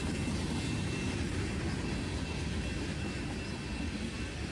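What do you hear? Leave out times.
Freight cars of a long CSX manifest freight train rolling past, a steady rumble of steel wheels on rail with clicks as the wheels cross rail joints.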